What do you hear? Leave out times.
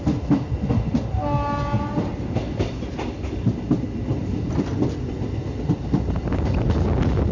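A passenger train running on the rails, heard from the open doorway of a moving coach: a steady rolling rumble with rail-joint clicks.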